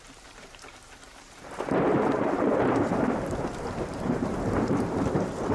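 Rolling thunder with rain, starting suddenly about two seconds in, loudest at the start and then slowly fading.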